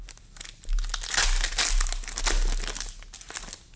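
Trading cards being handled and flipped through by hand, a run of crinkly rustles and small clicks from about a second in until near the end.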